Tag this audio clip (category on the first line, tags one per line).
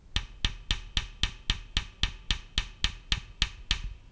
Sound effects > Objects / House appliances
field-recording
tic-tic
wood